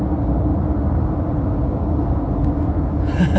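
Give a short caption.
Steady road and engine rumble inside a moving car's cabin.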